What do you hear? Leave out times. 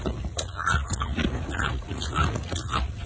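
Fingernails scratching and digging into packed snow.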